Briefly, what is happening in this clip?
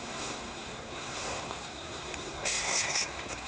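Outdoor field ambience: a faint steady high-pitched tone.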